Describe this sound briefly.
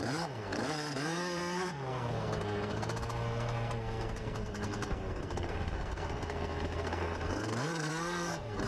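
Motocross bike engine heard up close from the handlebars, revving up and dropping back over and over as the rider works the throttle around the track. Its pitch climbs and falls with each burst.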